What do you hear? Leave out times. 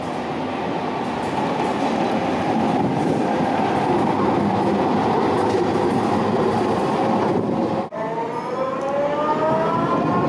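Trams running on street track: a steady rumble of wheels on rail as trams approach and pass.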